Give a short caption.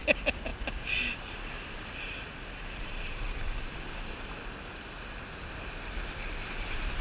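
Ocean surf washing over the shoreline rocks, a steady rushing wash with low wind rumble on the microphone.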